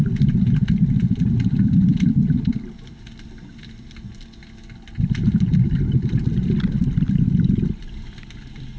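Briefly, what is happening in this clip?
Scuba diver's exhalations through the regulator heard underwater.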